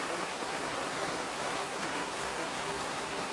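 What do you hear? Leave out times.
Steady rain falling, an even hiss that holds level throughout with no thunder.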